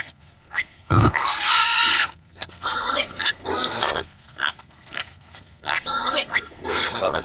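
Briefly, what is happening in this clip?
Pigs grunting and squealing in irregular bursts.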